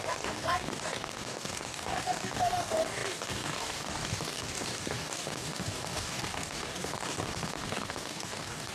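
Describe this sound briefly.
A steady, dense crackling patter that runs throughout.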